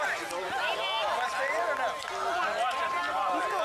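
Many overlapping voices of young children and adults chattering and calling out, with no single speaker standing out. A faint steady high tone comes in about a second in.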